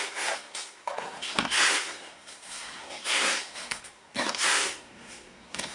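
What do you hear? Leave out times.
Cardboard box, plastic bag and paper manual being handled: irregular rustling and scraping.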